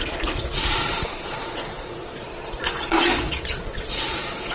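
Vegetable soup ladled from a pot and poured into an earthenware bowl of bread: soft liquid splashes and drips about a second in, around three seconds and again near four seconds.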